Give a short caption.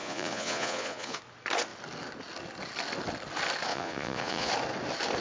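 Skateboard wheels rolling over rough concrete, broken by sharp clacks of the tail popping and the board slamming down.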